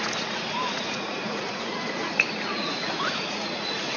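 Outdoor ambience: a steady hiss with a few short, faint squeaky chirps and one sharp click about two and a half seconds in.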